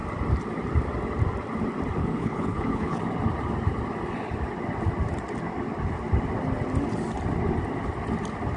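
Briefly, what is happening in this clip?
Steady mechanical hum with a few thin whining tones over a low rumble, dotted with scattered faint clicks.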